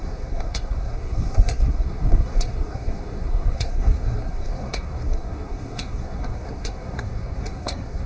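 A light, sharp tick about once a second, with a low rumble in the first half as a hand turns the oil drain plug out of the tractor's oil pan.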